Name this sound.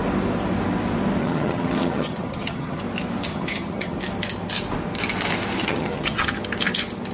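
knife filleting fish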